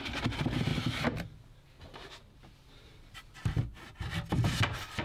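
Wooden bench panels being handled and set in place: a scraping rub for about two seconds, then a few dull knocks near the end.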